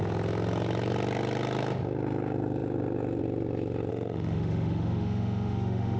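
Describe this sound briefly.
2017 Harley-Davidson Road Glide Special's Milwaukee-Eight 107 V-twin running while riding, its note rising and dropping over and over as the bike accelerates and eases off in traffic.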